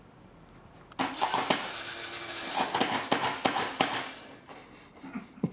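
A homemade push-button dog-treat dispenser's small electric motor starts suddenly and runs with a dense clatter for about three and a half seconds, then trails off into a few scattered clicks.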